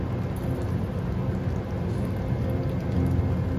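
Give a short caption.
Chopped cabbage frying in a non-stick pan over a gas burner at medium heat: a steady sizzle with a low hum underneath.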